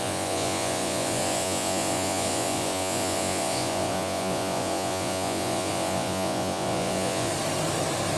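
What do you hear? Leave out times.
Vacuum cleaner running with a steady drone.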